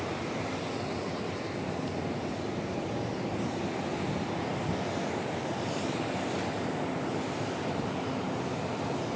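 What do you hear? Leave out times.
Steady loud rumble and hiss of aircraft engines running on an airport apron.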